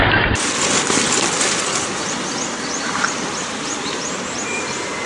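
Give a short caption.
Outdoor ambience with small birds chirping.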